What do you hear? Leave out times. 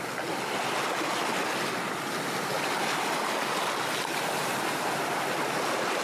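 Small waves washing up onto a sandy shore and around a rock: a steady rushing wash that swells and eases.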